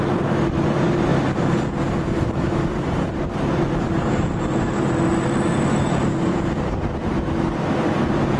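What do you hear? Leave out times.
Large hydraulic excavator of a backhoe dredger at work.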